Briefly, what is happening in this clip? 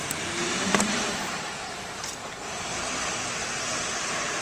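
Street traffic noise.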